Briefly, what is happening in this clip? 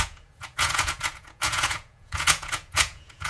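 A Rubik's Retro Cube being turned by hand: rapid clicking and clacking of its plastic layers in quick runs of turns.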